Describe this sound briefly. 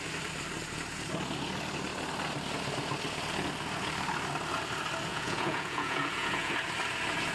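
Drum wood chipper running and chipping wood.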